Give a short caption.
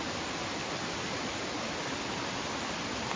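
Steady rushing of a river swollen by heavy rain and close to flooding: an even, unbroken sound of fast water tumbling over rocks.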